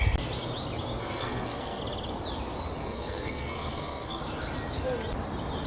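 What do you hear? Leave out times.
Many songbirds singing and chirping over steady background noise.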